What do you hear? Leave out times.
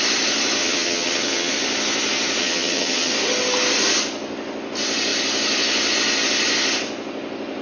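Powder pouring from a Rotary Scalpel metering feeder's spout into a plastic cup, filling it by weight.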